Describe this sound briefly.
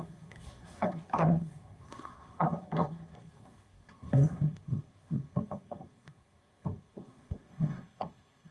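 Irregular knocks and metal clanks, about a dozen sharp hits with some ringing briefly, as a new carbide-tipped blade is fitted onto a homemade bandsaw sawmill.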